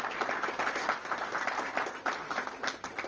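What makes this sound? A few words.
applause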